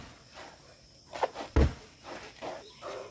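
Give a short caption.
Roundhouse kicks slapping into a kick pad strapped to a tree trunk.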